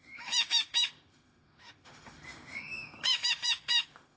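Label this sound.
parrot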